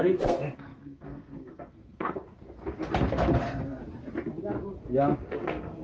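Indistinct voices talking quietly in short snatches, with a single sharp knock about half a second in.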